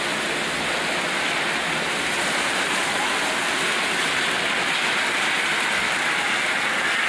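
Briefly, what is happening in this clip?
Heavy rain falling steadily, an even hiss of rain on wet pavement with a few sharper drop taps now and then.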